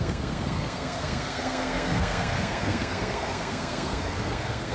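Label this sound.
truck engine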